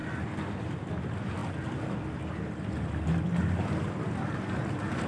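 Steady outdoor rumble with wind buffeting the microphone.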